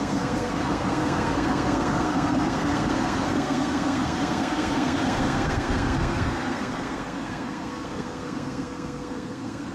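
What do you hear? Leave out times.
Three-cylinder rotary sand dryer plant running, with its centrifugal blower fan: a steady hum under a rush of air.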